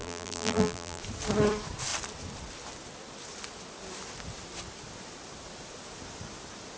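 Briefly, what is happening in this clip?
Honeybees buzzing in flight around their hives on the last cleansing flight of the autumn.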